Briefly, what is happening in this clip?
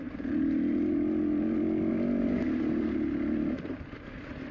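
A vehicle engine running at high revs.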